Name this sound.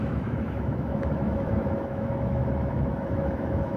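diesel train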